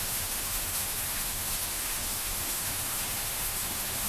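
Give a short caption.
Steady rain falling, an even hiss of rain with faint separate drop ticks scattered through it.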